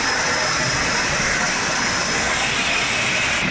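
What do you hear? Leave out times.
Steady rushing and splashing of water running through fish hatchery rearing troughs, an even hiss with a low hum of the hall's machinery beneath it.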